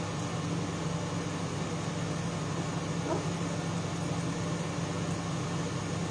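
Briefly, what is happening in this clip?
Steady low hum of a kitchen extractor hood fan running, with an even hiss over it.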